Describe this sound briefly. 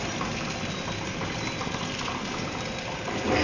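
High-speed four-side-seal toothpick packaging machine running with a steady, fast mechanical clatter.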